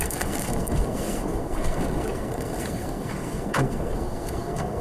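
Steady wash of wind and sea around a small open boat, with small clicks from handling a fish and tackle and one sharper tap a little before the end.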